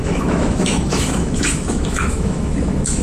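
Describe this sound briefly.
Eating at a table: hands mixing rice on a plate, with many small scattered clicks and taps of dishes and a spoon.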